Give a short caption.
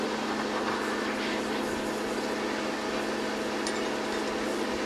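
Pressure washer running, its pump hum and water jet spray loud and steady, starting and stopping abruptly several times.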